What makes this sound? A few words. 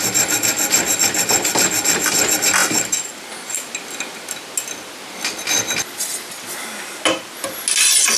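metal file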